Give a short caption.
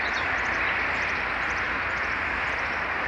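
Outdoor ambience: a steady hiss that swells and fades.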